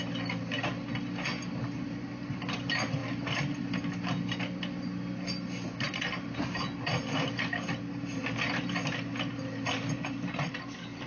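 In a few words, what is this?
excavator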